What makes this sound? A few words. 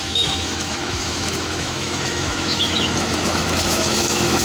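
motorcycle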